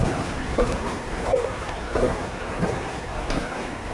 Differdange, Luxembourg - Underground mine
A deep underground mine ambience, walking in water, mud and abandoned tunnels.
22 November 2015